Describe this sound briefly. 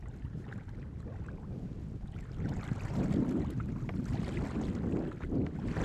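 Wind buffeting the microphone over the rush of shallow current through a rocky river channel as a canoe drifts.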